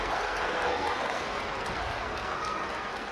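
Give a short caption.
Audience applause in a large reverberant hall.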